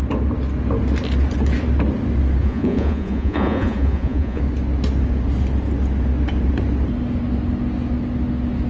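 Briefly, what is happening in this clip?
Metal lathe running while machining a steel hydraulic cylinder barrel, a steady low hum with scattered sharp metallic clinks.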